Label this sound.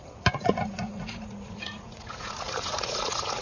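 pouring liquid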